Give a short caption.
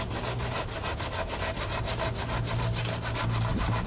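Rapid, continuous scraping and rubbing, as of wood or branches, over a steady low engine hum.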